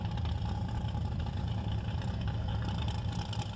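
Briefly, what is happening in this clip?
Supercharged engine of a flame-painted Chevy Nova idling steadily with a deep, low rumble.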